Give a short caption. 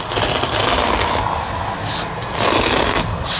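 A blade cutting through the backing of an artificial grass mat along a wooden straight-edge: repeated scratchy slicing strokes broken by short pauses.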